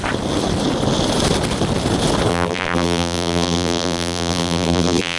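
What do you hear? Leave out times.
Skis hissing over snow and wind rushing on the microphone during a downhill run.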